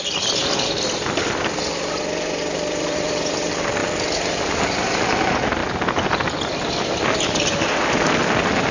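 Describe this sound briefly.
Rental go-kart engine running hard, heard from the driver's seat, its pitch rising on the straights and dropping into the corners, with tyres briefly squealing in several turns.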